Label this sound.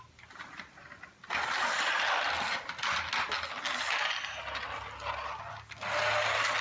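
rustling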